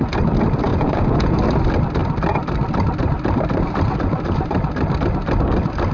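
Wind buffeting the microphone and choppy waves slapping against a small wooden outrigger fishing boat: a steady rushing noise with scattered small splashes and knocks.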